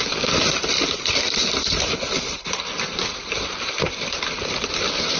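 Crumpled paper packing and a plastic bag crinkling and rustling as a hand rummages through them inside a cardboard box, with irregular sharp crackles.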